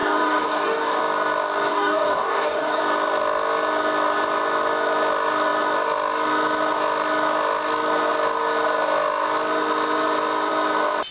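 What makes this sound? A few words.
lathe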